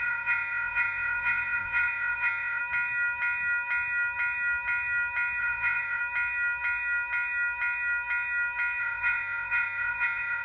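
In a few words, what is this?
crossing bell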